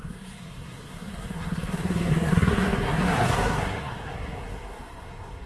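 A motorcycle passing close by. Its engine grows louder to a peak in the middle, then fades away over a second or so.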